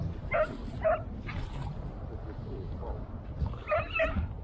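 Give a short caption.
Segugio italiano hounds giving tongue on a hare's trail, in short high yelps.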